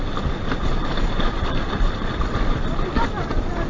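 Mountain bike wheels pushing through shallow floodwater, the water sloshing and tall grass swishing against the bike, over a faint steady high-pitched tone.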